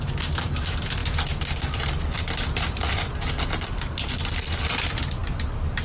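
Clear plastic bag crinkling and crackling as hands pull it open, a dense run of irregular crackles.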